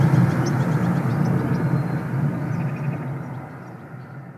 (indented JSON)
{
  "title": "Pod Lipą, Borsuki, Poland - (835d AB) Roosters in the morning",
  "date": "2021-08-21 07:20:00",
  "description": "Stereo recording of roosters calling in the morning.\nRecorded in AB stereo (17cm wide) with Sennheiser MKH8020 on Sound Devices MixPre6-II",
  "latitude": "52.28",
  "longitude": "23.10",
  "altitude": "129",
  "timezone": "Europe/Warsaw"
}